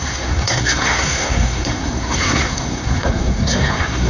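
Metal spoon stirring chicken and vegetables in a stainless steel pan, scraping through the food with a light sizzle underneath. The spoon clinks sharply against the pan twice, just under a second in and about three seconds in.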